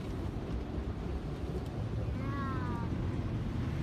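Automatic car wash spraying water over the car, a steady low rushing noise heard from inside the cabin. A short high-pitched voice sounds over it about two and a half seconds in.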